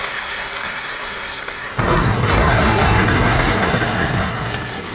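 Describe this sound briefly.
Steady rain.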